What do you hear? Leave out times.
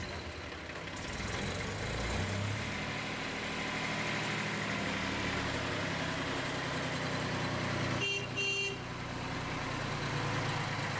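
A 53-year-old tractor's engine running as it drives closer, growing louder.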